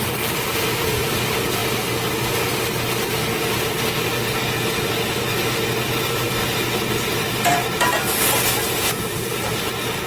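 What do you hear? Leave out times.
Steady mechanical hum, like a kitchen appliance fan.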